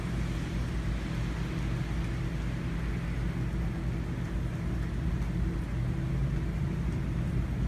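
Steady rain falling during a thunderstorm, an even unbroken hiss with a low steady hum beneath it.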